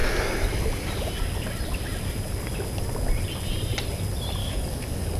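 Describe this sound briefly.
Open-air ambience on a fishing boat: a steady low rumble, with a few faint light clicks and faint bird chirps.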